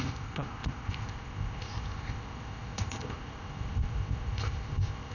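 Scattered light clicks and taps of small objects being handled on a work surface, with two sharp clicks in quick succession about two and a half seconds in.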